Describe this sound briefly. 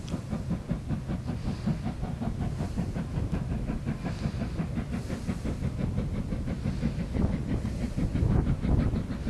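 Steam locomotive hauling a train of coaches, puffing away steadily in a rapid, even beat.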